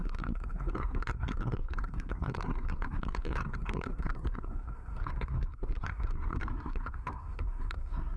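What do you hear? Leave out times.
A mountain bike ridden fast over bumpy dirt singletrack, heard from a camera mounted on the bike. Wind rumbles on the microphone under a constant irregular rattle and knocking from the bike and camera mount as the tyres run over roots and ruts.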